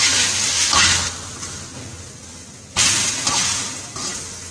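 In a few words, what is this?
frying rice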